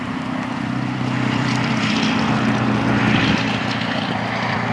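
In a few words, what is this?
engine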